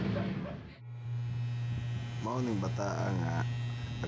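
A burst of rustling noise in the first second, then a red electric hair clipper running with a steady buzz as it trims the hair at the nape of the neck.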